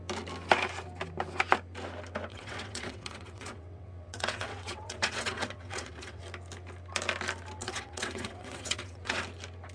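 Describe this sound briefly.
Plastic highlighter markers clicking and clattering as they are handled, set down on a desk and slotted into clear acrylic organizers, in clusters of rapid knocks with short pauses between. A steady low hum runs underneath.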